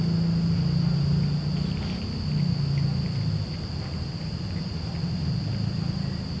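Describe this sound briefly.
A cat eating from a plate, with faint small chewing clicks. Under it runs a steady high-pitched insect trill and a low hum.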